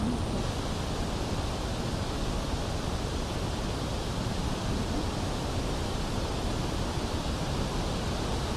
Chaumont-Gistoux, Belgique - Poplars
Wind in the poplars in the Tout-Vent street, the leaves are noisy. The name means "all the winds".
Chaumont-Gistoux, Belgium, 10 September 2016, ~12:00